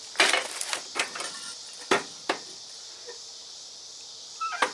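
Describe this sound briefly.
Scattered metal clanks and knocks as a pickup driveshaft and its U-joint yoke are shifted and handled in a bench vise.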